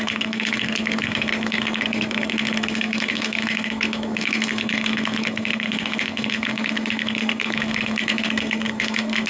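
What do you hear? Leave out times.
Fast, continuous typing on a Wind X mechanical keyboard with Gateron KS3 switches, a carbon fiber plate and GMK keycaps.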